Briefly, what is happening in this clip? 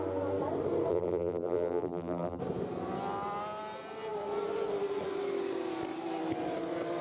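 Racing superbikes' 1000 cc inline-four engines as the bikes brake, downshift and accelerate through a corner. Several engines sound at once, their pitch rising and falling with no break.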